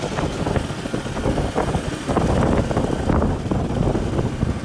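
Wind buffeting the microphone on a moving motorcycle, over the motorcycle's engine running at road speed.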